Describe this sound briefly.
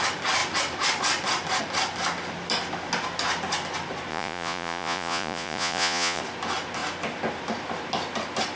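Metal palette knife scraping thick acrylic paint across a canvas panel in a quick run of strokes.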